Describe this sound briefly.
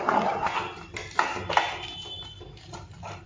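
A spoon stirring a thick, cooking milk-powder khoya mixture in a pan.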